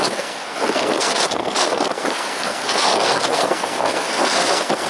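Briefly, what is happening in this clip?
Strong wind buffeting the microphone.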